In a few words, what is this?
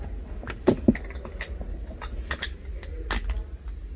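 handling noise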